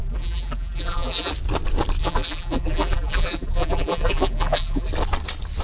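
Close-miked biting and chewing of fried skewers in chili sauce, with many quick, sharp crunching clicks over a low steady hum.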